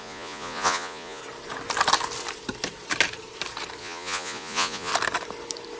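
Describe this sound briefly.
Plastic lure packaging crinkling and clicking in irregular bursts as packaged minnow lures are handled and hung on display pegs, over a steady low hum.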